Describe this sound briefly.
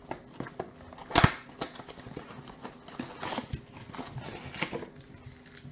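Cardboard blaster box of trading cards being handled and opened by hand: scattered clicks and rustles of the cardboard flap and the packs inside.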